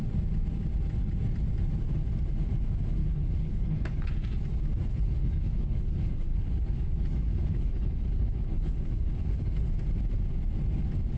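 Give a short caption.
Jet airliner cabin noise heard from a window seat over the wing: a loud, steady low rumble of the engines and the aircraft rolling on the ground.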